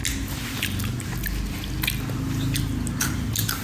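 A toddler chewing close to the microphone: scattered small wet clicks and munching sounds. Near the end comes a short rising "hm".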